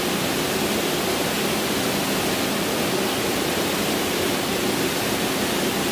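A steady, fairly loud hiss with a faint hum under it, unchanging throughout.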